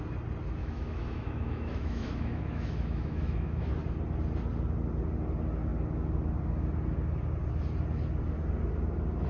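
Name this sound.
helicopter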